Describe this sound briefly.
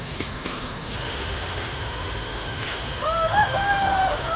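Insects chirping in a steady, high, continuous trill.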